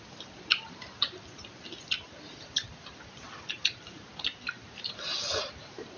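Close-up eating sounds of people eating rice and curry with their fingers: scattered wet chewing and lip-smacking clicks, with a brief hiss about five and a half seconds in.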